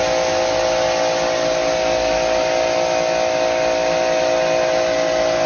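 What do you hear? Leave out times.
Kawasaki HPIM 1800 induction-motor pressure washer running, a steady hum under the hiss of its water jet striking a concrete floor.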